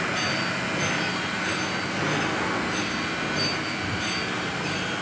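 Induction hardening machine heating combine harvester guard fingers in its coil: a steady noisy hum with faint high-pitched tones running through it, and a click right at the start.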